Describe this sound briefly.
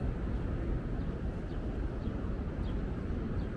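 Steady low rumble of outdoor city ambience.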